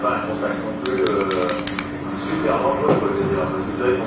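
Buttons on an e-cigarette box mod clicking: a quick run of about six clicks a second or so in, under a man's low talking, with one louder knock near the end.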